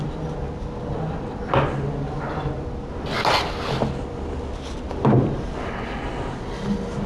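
Three sharp wooden knocks about a second and a half to two seconds apart, the last one doubled, as a wooden wine-thermometer case is put down and a wooden writing desk's fall-front flap is handled.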